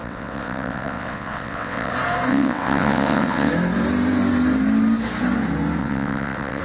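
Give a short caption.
Peugeot 106 Rallye's four-cylinder petrol engine revving hard as the car is driven through a cone slalom. The pitch climbs and drops again and again with each shift and lift.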